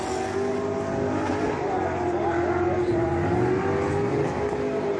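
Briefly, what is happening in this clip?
Drift car engine held at high revs, its pitch wavering and dipping briefly as the throttle is worked, with the haze of spinning, smoking rear tyres.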